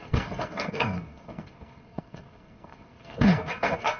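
Two kicks thudding into a hanging heavy punching bag, about three seconds apart. Each is followed by a short rattle from the bag's mount and metal frame as the bag swings.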